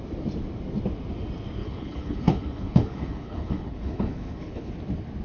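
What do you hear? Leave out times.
DART electric train, unit 8603, running past: a steady rumble with irregular sharp clacks as its wheels cross rail joints.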